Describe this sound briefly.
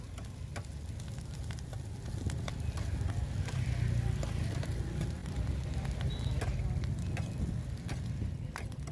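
Corn kernels with shrimp sizzling in butter in a wide metal pan while a metal spatula stirs them, with frequent sharp clicks and scrapes of the spatula against the pan. A low steady rumble runs underneath.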